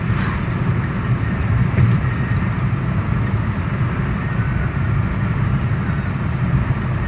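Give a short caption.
Steady in-cabin road noise from a car driving: a low hum of engine and tyres.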